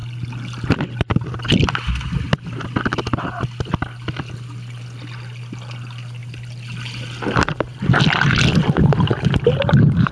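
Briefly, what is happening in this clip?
Muffled underwater sound in a swimming pool: gurgling, scattered clicks and knocks over a steady low hum.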